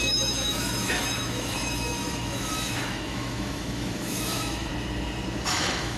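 Supermarket aisle ambience: a steady low electrical hum with several faint, steady high-pitched whining tones, broken by three brief swishing noises.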